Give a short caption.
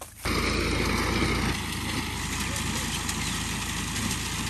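Tractor engine running steadily while it works a rice field.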